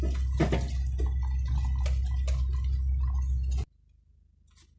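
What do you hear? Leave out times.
Inside a vehicle driving on a rough dirt track: loud low engine and road rumble with knocks and rattles from the bumps.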